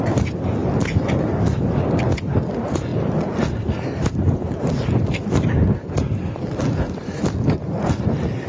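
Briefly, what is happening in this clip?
A horse under saddle moving around an arena: a quick run of hoofbeats on soft footing over a constant close-up rustling and rubbing, like riding movement picked up on a body-worn microphone.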